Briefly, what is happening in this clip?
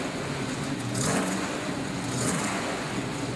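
1972 Pontiac GTO's 455 cubic-inch big-block V8 running at a standstill through its new dual exhaust, with a few brief revs of the throttle.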